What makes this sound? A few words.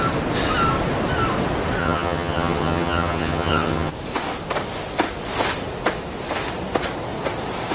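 bird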